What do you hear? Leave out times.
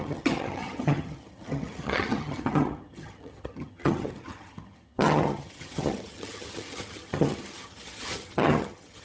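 Cardboard box and plastic wrapping rustling and crinkling as a toaster is pulled from its packaging and unwrapped.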